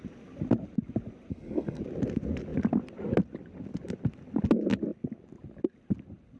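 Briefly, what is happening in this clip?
Muffled sound of water heard from a phone camera held underwater: low rumbling and gurgling with many scattered knocks and clicks.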